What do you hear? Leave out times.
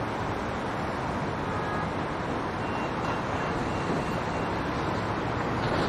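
Steady road-traffic and construction-site ambience with heavy vehicles running.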